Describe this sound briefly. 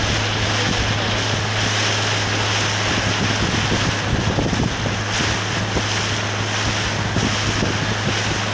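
Wind buffeting the microphone over the rush and splash of water.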